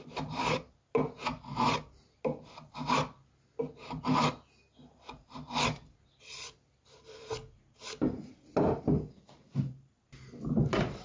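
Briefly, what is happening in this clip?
A tool working wood with rasping strokes.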